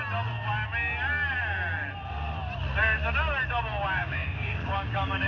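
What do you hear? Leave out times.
Demolition derby car engines running and revving on the track, the pitch rising and falling as the drivers work the throttles, with a public-address announcer talking over them.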